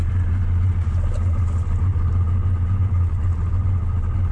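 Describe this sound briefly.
Boat's outboard motor running at a steady speed.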